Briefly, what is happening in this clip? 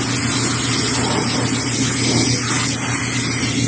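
Airbrush spraying a translucent red coat of paint, a continuous hiss of air at an even level, with a low steady hum beneath.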